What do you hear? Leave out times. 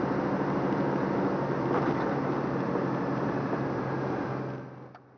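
Cab interior sound of a DAF LF55 lorry's diesel engine running under way.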